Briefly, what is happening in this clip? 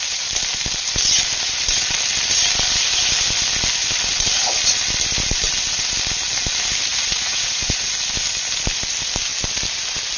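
Insect pupae and sliced onion frying in a metal wok: a steady sizzle.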